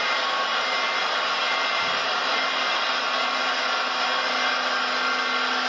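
Hydraulic pump of an RC model Liebherr 956 excavator whining steadily under load as the boom and stick move, with a brief low thump about one and a half seconds in.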